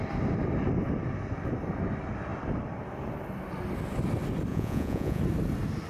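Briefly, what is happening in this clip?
Jet engines of a Boeing 787-10, Rolls-Royce Trent 1000 turbofans, running at taxi power as the airliner rolls past: a loud, steady rumble with a faint whine above it.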